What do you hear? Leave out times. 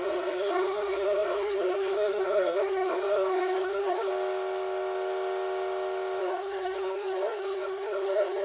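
Steam locomotive whistle blowing one very long, continuous blast of several tones.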